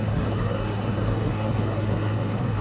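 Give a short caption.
John Deere X300R lawn tractor engine running steadily under load as the tractor pushes snow with a front blade.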